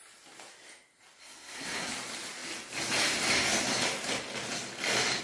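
Rustling and scraping from a toddler in a plastic baby walker pulling at a plastic-wrapped diaper pack, loud for about four seconds from about one and a half seconds in, then dying away just before the end.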